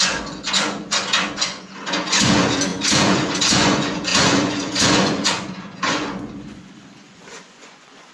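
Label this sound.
hammer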